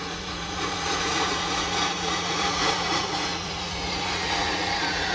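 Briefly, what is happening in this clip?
A match flaring and a lit fuse fizzing as it burns.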